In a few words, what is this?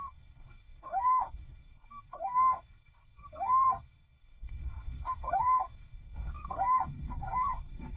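owl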